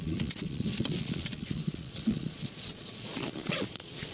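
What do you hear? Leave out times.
Rustling with scattered clicks and knocks as objects are handled and shifted in the bed of a pickup truck.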